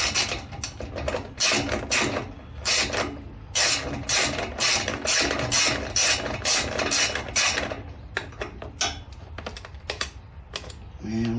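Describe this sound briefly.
Socket ratchet clicking in quick runs as 8 mm nuts are backed off a generator's air cleaner cover.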